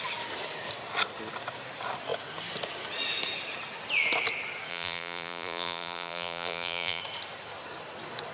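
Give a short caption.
Forest ambience: scattered short high chirps and trills from birds and insects.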